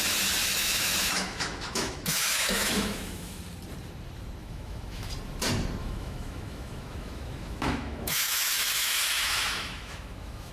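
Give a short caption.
Hot press spoon-forming machine at work.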